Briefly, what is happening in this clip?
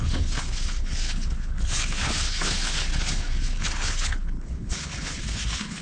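Thin plastic food-wrapping sheet crinkling and rustling as it is handled and lifted around a rice-and-curry meal.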